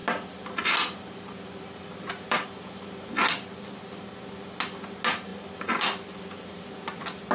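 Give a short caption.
18650 lithium-ion cells clacking as they are picked up and set down one by one on a wooden table, and the multimeter probe tips tapping their metal ends.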